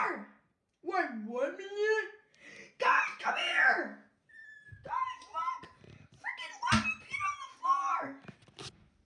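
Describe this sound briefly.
High-pitched voices yelling and screaming in bursts.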